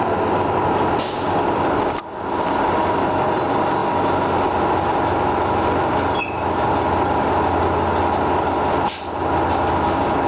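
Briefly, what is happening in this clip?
A 1997 Orion V transit bus's Detroit Diesel Series 50 turbocharged inline-four diesel running steadily under way.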